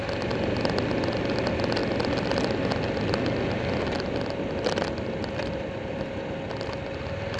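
Wind and road noise on a camera mounted on a Buell 1125R motorcycle riding at speed, a steady rushing with small crackles from the buffeted mount and microphone. A brief knock about four and a half seconds in.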